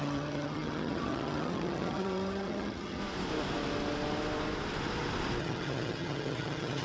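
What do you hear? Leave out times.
Scion tC's four-cylinder engine running with its axle-back exhaust removed, so the exhaust dumps open under the car, heard from inside the cabin while accelerating.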